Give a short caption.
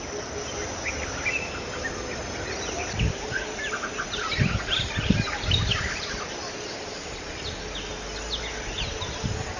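Forest ambience: a steady high-pitched insect drone with a regular pulsing chirr over it, and scattered short bird chirps.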